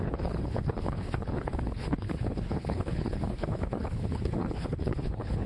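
Wind buffeting the microphone over the rush and splash of water along the outrigger float of a small sailing trimaran under way, with a steady, loud, gusty noise.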